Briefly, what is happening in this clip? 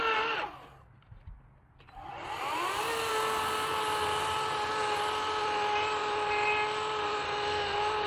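EGO 18-inch 56-volt battery chainsaw cutting through a log, its electric motor and chain giving a steady whine.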